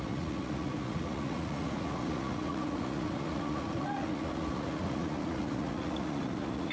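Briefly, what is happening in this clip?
A fire engine siren winding down.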